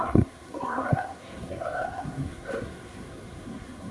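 A young child's high-pitched vocal squeals: four or five short cries that each slide upward in pitch, spread over the first three seconds. Two soft low thumps come in the first second or so.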